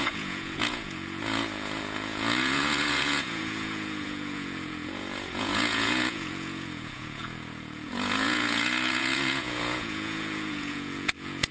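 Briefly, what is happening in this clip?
Sport quad's single-cylinder engine revving up and down again and again as it is ridden hard over a dirt track, over a rush of wind on the helmet microphone. A couple of sharp knocks break in along the way.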